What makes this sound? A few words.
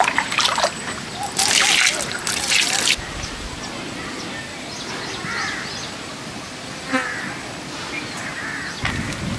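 pouring water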